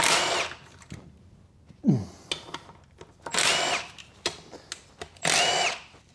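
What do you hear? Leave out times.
A cordless power tool spins out the bolts holding a CVT transmission's oil pump. It makes about eight short whirring bursts, each a brief whine that rises and falls, with light clicks between them.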